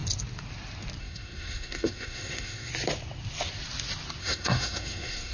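Plastic wrap being handled and crinkled at the bottom of a plastic-wrap shelter: a few short, sharp crackles, the loudest about three and four and a half seconds in, with quiet between.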